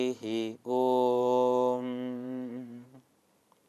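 A male voice chanting a devotional invocation: two short phrases, then one long held note from about a second in that fades out a little after three seconds.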